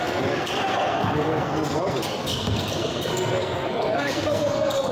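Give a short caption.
Basketball game in a large gym: a ball bouncing on the hardwood floor, voices of players and spectators, and a few short high-pitched squeals, all echoing in the hall.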